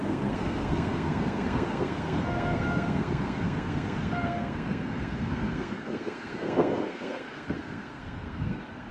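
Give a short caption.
Passenger train hauled by two CFR class 60 diesel-electric locomotives running away on the track. The rumble of engines and wheels on rail fades steadily as it goes.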